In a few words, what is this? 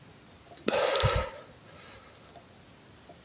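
breathing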